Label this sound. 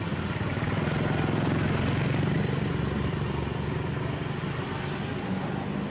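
motor vehicle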